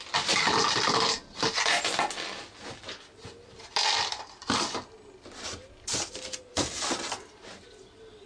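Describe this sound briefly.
Clicking and clattering of screws and hand tools being handled while a vacuum cleaner is taken apart.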